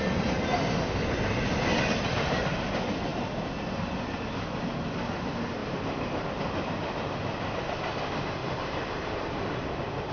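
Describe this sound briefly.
Loaded double-stack intermodal container cars of a freight train rolling past, a steady rumble with the clickety-clack of steel wheels on the rails.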